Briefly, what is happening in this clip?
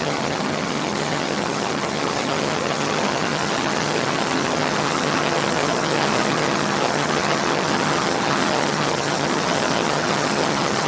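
The Breitach river's whitewater rushing through a narrow rock gorge.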